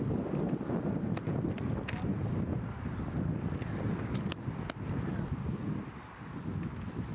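BMX bike tyres rolling on rough asphalt, a steady low rumble, with a few sharp clicks and knocks from the bike as it is ridden and hopped.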